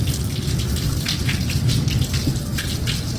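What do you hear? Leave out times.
Steady rain falling, a dense even hiss scattered with many small drop ticks over a low rumble.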